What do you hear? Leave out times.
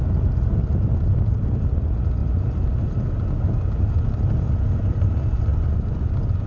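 Off-road vehicle's engine running steadily while driving along a dirt and gravel trail, a constant low rumble with tyre and trail noise and a faint steady high whine on top.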